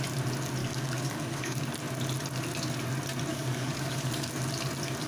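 Soybean kofta balls deep-frying in hot oil in a kadai: a steady bubbling sizzle with faint crackles, over a steady low hum.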